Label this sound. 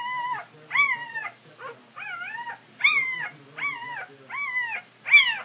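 puppy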